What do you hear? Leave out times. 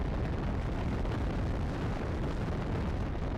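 Heavy, steady wind roar on the microphone of a motorcycle at cruising speed, with the BMW K1200R Sport's inline-four engine running at a constant mid-range pace underneath.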